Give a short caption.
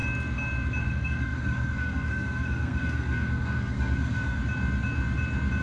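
Approaching diesel freight locomotive running with a steady low rumble.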